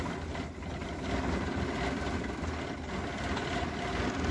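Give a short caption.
Kioti CS2510 compact tractor's three-cylinder diesel cold-starting after three months unused.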